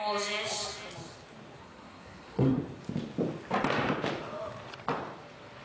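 A voice trails off, then come three sharp bangs about a second and a quarter apart, the first the loudest, with a few lighter knocks between them.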